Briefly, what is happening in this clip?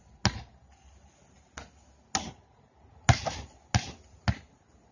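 A basketball bouncing on a paved outdoor court.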